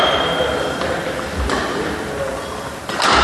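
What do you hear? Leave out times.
Badminton rally in a large sports hall.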